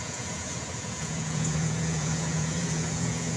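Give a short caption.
Engine drone heard from inside a moving vehicle's cab in slow traffic.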